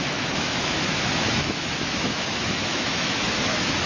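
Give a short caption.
Lower Falls of the Yellowstone River: a large waterfall's steady, loud rush of plunging water, heard close up from above the drop.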